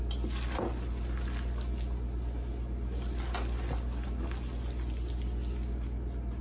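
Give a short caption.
Wooden spoon stirring a thick, moist noodle, cabbage and ham mixture in a large stainless steel stock pot: soft wet stirring sounds.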